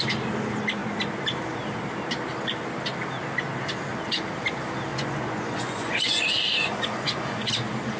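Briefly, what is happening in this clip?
Outdoor ambience.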